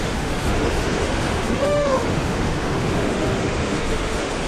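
Surf washing and breaking steadily against the rocks of a jetty, with wind buffeting the microphone.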